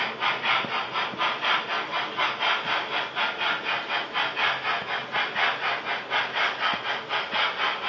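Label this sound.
model locomotive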